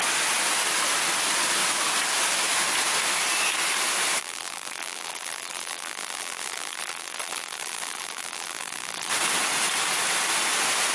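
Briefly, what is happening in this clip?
Heavy thunderstorm rain pouring down, a loud, steady hiss that swells and eases slightly.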